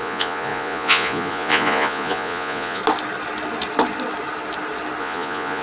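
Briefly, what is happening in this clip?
Wooden spatula tapping and scraping against a nonstick frying pan while a pat of butter melts, with a faint sizzle under it. Scattered sharp taps.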